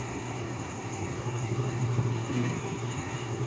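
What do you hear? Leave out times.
A steady low mechanical hum.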